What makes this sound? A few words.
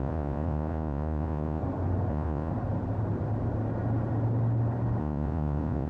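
train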